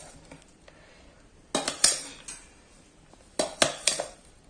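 Steel spoon clinking and scraping against dishes while ground drumstick-leaf powder is scooped into a bowl, in two short clusters of clicks about two seconds apart.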